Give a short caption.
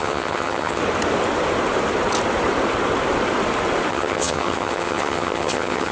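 Mountain river rushing steadily over stones, with irregular sharp clicks of a small fixed-blade knife cutting into hard, dry driftwood.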